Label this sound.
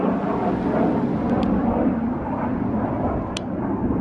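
jet aircraft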